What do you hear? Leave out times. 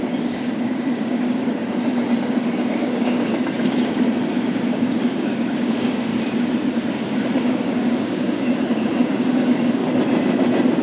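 BNSF intermodal stack train rolling past, its cars' steel wheels running steadily on the rails with a continuous rumble and some clickety-clack.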